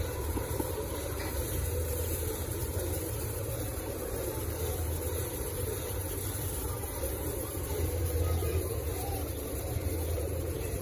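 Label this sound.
machine hum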